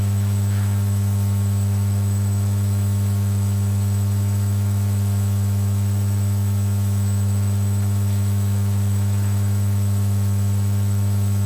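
Steady low electrical hum with a weaker overtone above it and a thin, faint high whine, unchanging in pitch and level.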